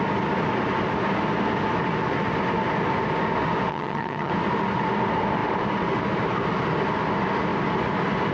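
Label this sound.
electric train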